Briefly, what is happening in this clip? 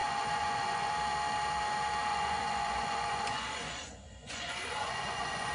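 Metal lathe running under power while screw-cutting an M40x1.5 thread, with a steady multi-tone gear whine.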